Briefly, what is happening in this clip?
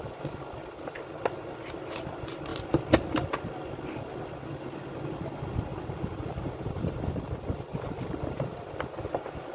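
Parts of a Makita UC4551A electric chainsaw being handled and fitted together: scattered clicks and knocks of plastic housing and metal pieces over a steady background noise.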